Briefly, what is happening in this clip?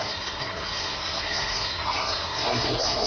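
Birds chirping: many short, high, downward-sliding notes repeated over and over.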